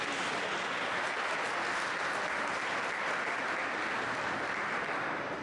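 Spectators applauding: steady, dense clapping in a large hall that thins out near the end.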